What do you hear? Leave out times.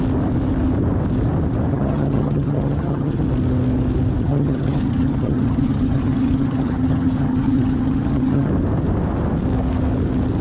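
Electric RC airplane in flight, heard from a camera under its wing: a steady rush of wind over the microphone with the low hum of the motor and propeller, which wavers slightly in strength.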